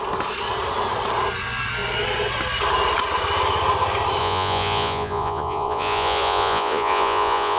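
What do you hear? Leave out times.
Small electric motors and plastic gears of a Huina radio-controlled dump truck, whining steadily as the truck drives and tips its bed.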